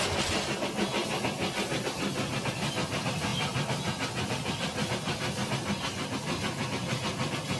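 Toy steam train's steady, rapid chuffing with a hiss. A short clatter right at the start as the locomotive strikes the toy trailer on the crossing.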